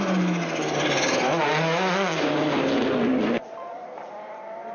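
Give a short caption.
Turbocharged four-cylinder World Rally Car engines driven hard at stage speed, one car after another. The engine note sweeps up and down repeatedly as they rev and change gear.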